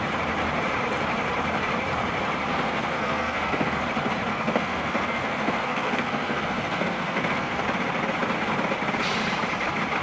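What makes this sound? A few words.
bus engine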